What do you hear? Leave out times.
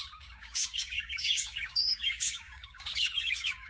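A pair of budgerigars chattering to each other in a dense, continuous stream of rapid chirps, squawks and clicks.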